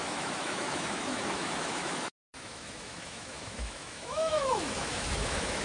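Mountain stream rushing over rocks, a steady hiss of running water. It cuts out completely for a moment a little over two seconds in and comes back quieter, and a single short rising-then-falling voice-like call is heard about four and a half seconds in.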